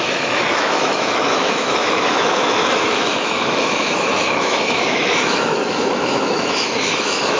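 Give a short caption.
Gas torch burning steadily as it heats torch-on bitumen membrane.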